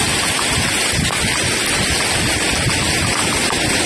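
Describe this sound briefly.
Heavy rain pouring down in a steady hiss on the wet road and ground.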